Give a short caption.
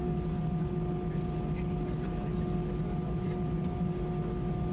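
Airbus A320's CFM56 jet engines running at idle as the airliner taxis, heard inside the cabin as a steady drone with several held tones.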